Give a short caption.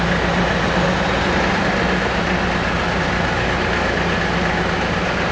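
Heavy tractor truck's diesel engine running steadily at low speed as it creeps forward, a constant low hum with no breaks.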